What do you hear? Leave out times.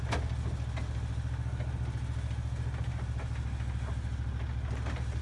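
Utility vehicle's engine running steadily as it drives over a farm track, with occasional knocks and rattles from the load in the bed.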